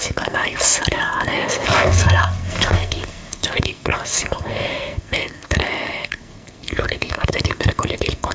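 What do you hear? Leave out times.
Silicone scrubber glove with rubber bristles rubbed against the microphone grille.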